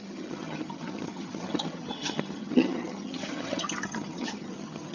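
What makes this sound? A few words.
pouring water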